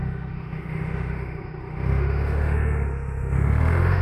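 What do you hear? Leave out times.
Polaris Ranger 570 UTV's single-cylinder engine running and pulling through snow, heard from a distance.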